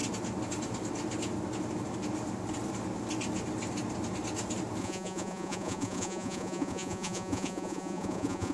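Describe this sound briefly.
A cat lapping and playing at a stainless steel bowl of ice water, making many small, irregular clicks and taps.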